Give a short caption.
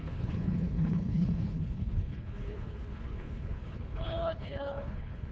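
Wind buffeting the microphone of a camera on a paraglider in flight: a steady, dense low rumble.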